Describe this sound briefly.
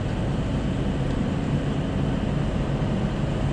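A car driving along a street, heard from inside the cabin: a steady low rumble of engine and tyre noise.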